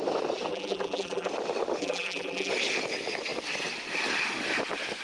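ATR 42-600 twin turboprop engines running at go-around power as the aircraft passes low overhead. A higher whine comes in about one and a half seconds in and eases off near the end.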